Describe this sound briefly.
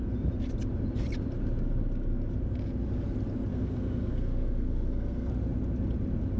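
Steady low hum of a fishing boat's engine running.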